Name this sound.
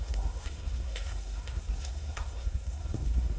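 frying food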